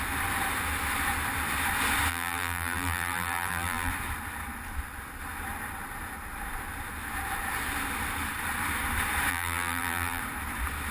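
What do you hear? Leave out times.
Steady wind rushing over a handlebar-mounted GoPro HD Hero2's microphone, over a low rumble of tyres and road vibration as the bicycle is ridden along the road.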